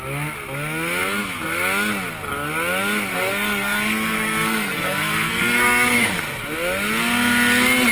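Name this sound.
snowmobile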